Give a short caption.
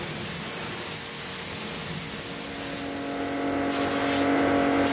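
Pressure-washer jet spraying water across a car's front end with a loud steady hiss.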